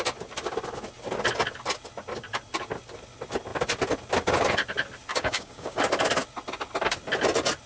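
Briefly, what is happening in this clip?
Screwdriver backing screws out of the plastic underside of a Roland ED PC-300 MIDI keyboard.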